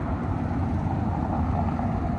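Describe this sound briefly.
Steady outdoor city-street ambience: a continuous low rumble with road traffic in it.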